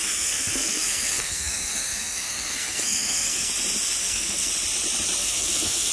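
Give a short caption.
Garden hose spraying water.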